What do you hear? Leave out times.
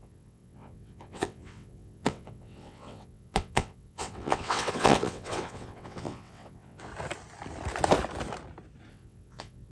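A cardboard cookie box being handled and opened by hand. A few light clicks and taps come first.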